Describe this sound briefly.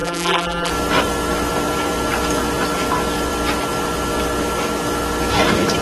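A few soft clicks of a metal fork against a plate as a person takes bites of ice cream cake, over a steady faint hum.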